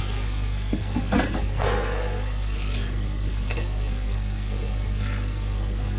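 Steady low electrical hum in a repair workshop, with a few light clicks and taps, one sharper click a little under three and a half seconds in.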